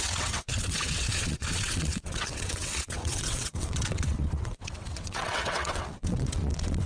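Cooking on a hot stone slab over a wood fire: sizzling and crackling, with crinkling of aluminium foil trays. The sound breaks off for an instant every second or so at quick cuts.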